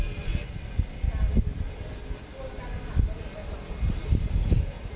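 Heavy denim jackets being rummaged through and pulled out of a pile: irregular dull thumps and rustling of the cloth being handled.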